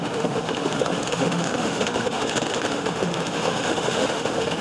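Air blown through a straw into an iced Starbucks drink, bubbling in a rapid, steady rattle.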